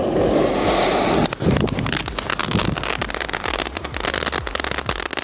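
Ground fountain firework ('Angry Bird Red') going off: a steady hiss as it catches, then from about a second and a half in a rapid crackling of many small pops as it sprays sparks.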